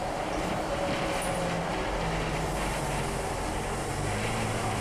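Steady running noise inside the upper deck of a Scania UNVI Urbis 2.5 DD CNG double-decker bus under way: the low engine hum, its pitch changing a few times, under road and body noise.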